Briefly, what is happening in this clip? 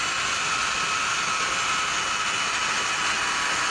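SD40-2 diesel dynamic-brake sound from a Digitrax SDH164D sound decoder in an HO-scale locomotive: a steady whirring hiss of the brake grid blowers.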